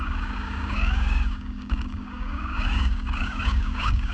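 A radio-controlled car's motor whining, its pitch rising and falling again and again with the throttle, over a rough low rumble and a steady low hum, picked up by a camera mounted on the car.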